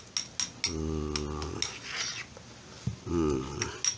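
Metal spoon clinking against a ceramic bowl while stirring fish-bait paste: four quick sharp clinks in the first second, another just before two seconds and one near the end. Two short vocal sounds fall between them.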